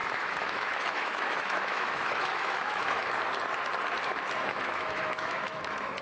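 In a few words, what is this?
crowd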